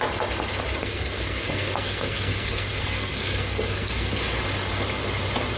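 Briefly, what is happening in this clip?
Tomato, ginger-garlic and oil masala being bhuna-fried in a metal pot, sizzling and bubbling as a spatula stirs it. Scattered pops and spatula clicks sound through the hiss, over a steady low hum.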